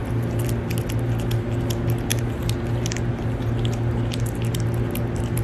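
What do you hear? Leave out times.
Prairie dog chewing and nibbling a crunchy snack held in its paws, a steady run of small crunching clicks, over a steady low hum.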